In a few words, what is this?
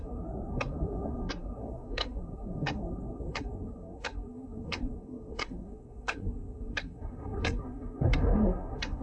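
clicks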